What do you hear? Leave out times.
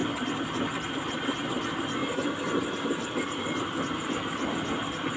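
Electric drill running steadily as it bores into the plastic casing of a car central door lock actuator, to open the casing.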